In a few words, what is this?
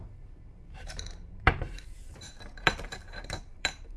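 bird, jewellery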